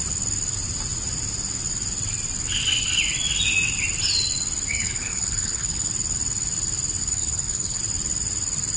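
Steady high-pitched insect trilling, with a few short bird-like chirps about two and a half to four and a half seconds in.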